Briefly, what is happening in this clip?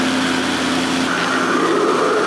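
Electric blender running at full speed, blending a liquid watermelon ice-cream mixture of watermelon pulp, condensed milk and cream. A steady motor whir with a churning of liquid.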